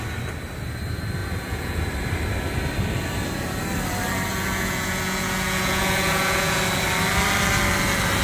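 Large multirotor fishing drone flying in close, a steady propeller buzz that grows louder partway through as it approaches.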